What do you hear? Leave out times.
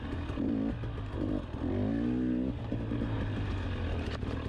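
Single-cylinder two-stroke engine of a KTM XC-W 300 TPI dirt bike under way, its pitch rising and falling with the throttle. Short blips come first.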